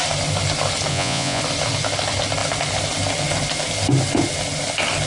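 Besan-batter-coated bottle gourd slices deep-frying in hot oil, a steady sizzle that flares up as a fresh slice is dropped into the oil at the start. A couple of sharp knocks come about three and a half seconds in.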